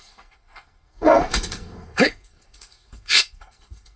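A dog barking twice: a longer bark about a second in, then a short one a second later. A brief sharp noise follows near the end.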